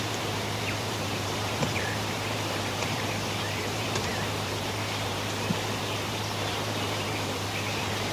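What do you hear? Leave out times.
Room tone: a steady hiss with a constant low electrical hum, broken by a few faint clicks.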